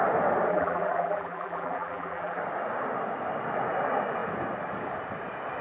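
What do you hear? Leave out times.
Avro Vulcan XH558's four Rolls-Royce Olympus jet engines as the bomber flies past: a steady rush of jet noise.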